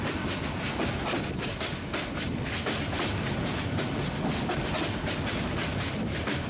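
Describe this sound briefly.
Meter-gauge passenger train running, heard from an open coach window: a steady rumble with wheels clattering over rail joints.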